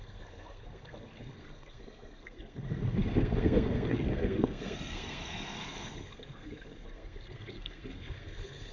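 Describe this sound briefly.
A scuba diver's open-circuit regulator breathing heard underwater.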